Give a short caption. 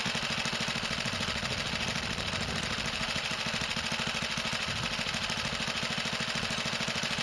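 Small lawnmower engine running on hydrogen-oxygen (HHO) gas fed into its air intake, at a steady idle.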